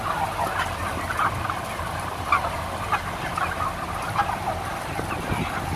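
A dense flock of broiler chickens giving many short, overlapping calls, over the steady low hum of the barn's large exhaust fans.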